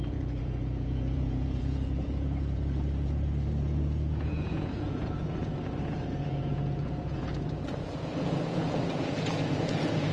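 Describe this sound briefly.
Four-wheel drive running along a dirt forest track, its engine droning steadily.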